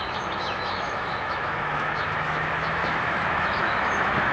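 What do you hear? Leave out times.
Small birds chirping again and again over a steady outdoor hiss.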